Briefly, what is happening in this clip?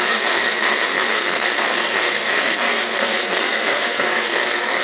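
MIG welding arc running a continuous bead along a steel fire pit seam: an even, unbroken crackle and hiss that starts suddenly and stays steady throughout.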